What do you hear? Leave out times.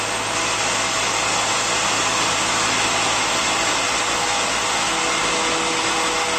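YuLong rotary stalk crusher running while it grinds a load of crop stalks: a loud, steady machine noise with a constant low hum.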